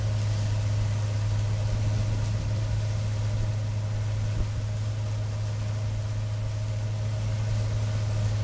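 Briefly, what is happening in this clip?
Case 960 combine running steadily as it picks corn, a steady low drone.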